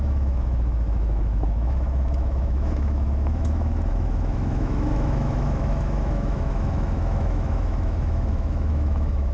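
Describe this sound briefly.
2022 Kawasaki KLR650's single-cylinder engine running under way on a gravel road, its pitch shifting a few times as the throttle changes.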